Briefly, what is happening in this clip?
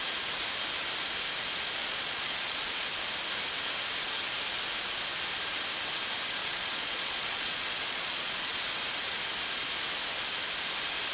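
Steady, loud hiss of static like white noise, strongest in the high end, with faint steady high-pitched tones running through it and no change throughout.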